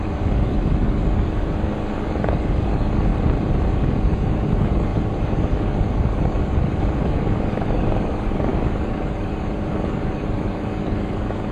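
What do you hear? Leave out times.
Helicopter engine and rotor noise, steady and loud, heard from on board.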